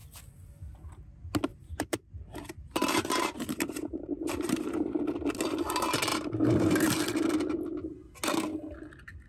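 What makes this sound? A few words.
water beads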